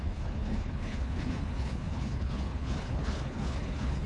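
Double-stack intermodal freight train rolling past slowly, about 10 to 15 miles an hour: a steady low rumble of the well cars with repeated wheel clicks over the rail joints.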